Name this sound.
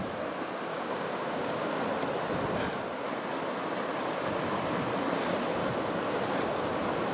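stream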